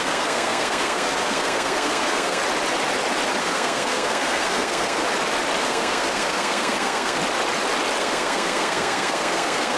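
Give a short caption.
Shallow mountain stream rushing steadily over rocks and gravel.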